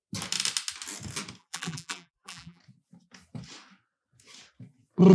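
A quick run of clicking and clattering, like typing or handling small objects, then scattered soft ticks. Near the end comes a loud, low groan that falls in pitch.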